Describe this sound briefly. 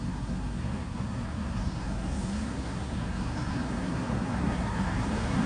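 A road vehicle passing by.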